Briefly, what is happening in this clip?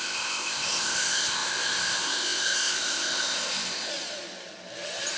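Power drill spinning a twist bit through drywall into a wooden stud to make a pilot hole.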